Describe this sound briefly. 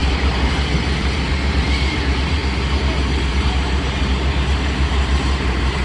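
Heavy diesel machinery running steadily at a construction site: the engines of a TP570 trailer concrete pump and the concrete mixer truck feeding it, a deep, even rumble.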